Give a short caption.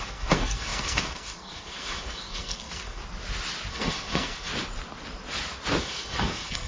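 Rustling and crinkling of a waterproof camouflage bivvy bag and a bulky Arctic sleeping bag being handled and stuffed together, with footsteps crunching on dry leaf litter, in irregular bursts throughout.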